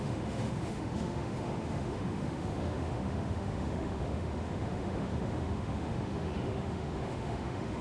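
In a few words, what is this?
station ambience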